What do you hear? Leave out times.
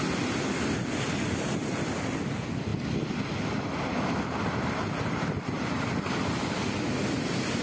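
Black Sea surf breaking and washing up over a pebble beach in repeated swells, with wind buffeting the microphone.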